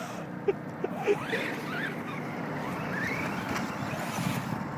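Radio-controlled short-course truck's motor whining up and down in pitch as the truck speeds up and slows over grass, with a few sharp clicks about a second in.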